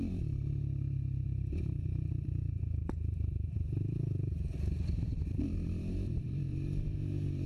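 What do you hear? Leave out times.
Suzuki LT-R450 quad's single-cylinder four-stroke engine being ridden hard, revving up and dropping back again and again as the throttle opens and closes.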